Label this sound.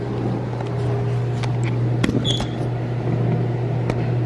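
kitchen appliance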